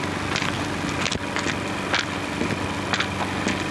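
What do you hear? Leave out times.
Surface noise of a 1930s optical film soundtrack: steady hiss and low hum with irregular crackles and pops.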